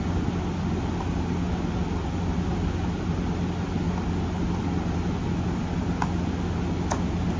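A steady low machine hum with a hiss over it, and two light clicks near the end.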